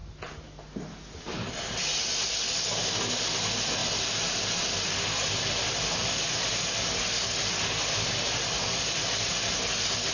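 Kitchen tap running hard into the sink, water splashing down toward the drain; it comes on about one and a half seconds in and is shut off near the end.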